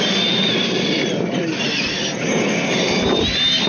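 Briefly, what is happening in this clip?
Radio-controlled monster trucks racing at full throttle, their electric motors and gearboxes whining high and sliding in pitch.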